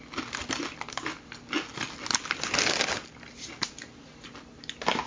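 Crunching of a Doritos tortilla chip being bitten and chewed: a run of irregular crackles and clicks, with a denser, louder burst about halfway through.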